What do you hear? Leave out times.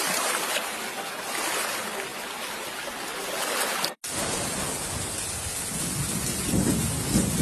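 Wind and sea noise on a boat's deck: a steady rushing hiss.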